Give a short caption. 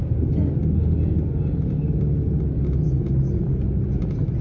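Steady low engine drone and road noise heard from inside a moving vehicle.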